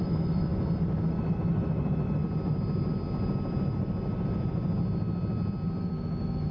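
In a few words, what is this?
helicopter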